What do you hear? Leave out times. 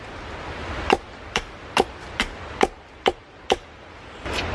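Small axe chopping into a green wooden stake laid against a log, carving out a notch.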